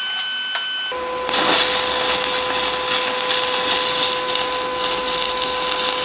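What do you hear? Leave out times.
Stick-welding arc with a nickel-iron electrode on cast iron: a steady crackling hiss.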